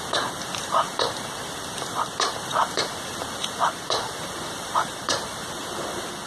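Close-mic ASMR whispering in short, soft bursts, with about six sharp clicks spread unevenly through it, roughly one a second.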